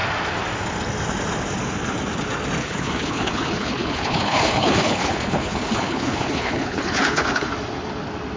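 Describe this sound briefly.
Boeing 737 MAX 8-200's CFM LEAP-1B jet engines on landing.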